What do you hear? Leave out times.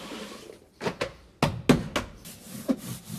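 Aerosol spray adhesive hissing from the can in two long bursts.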